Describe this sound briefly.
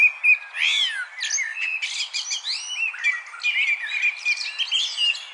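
Many birds singing and chirping at once, a dense chorus of overlapping short calls and trills over a faint steady hiss.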